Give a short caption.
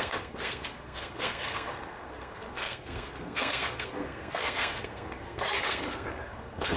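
Trampoline mat and springs under a child bouncing and landing.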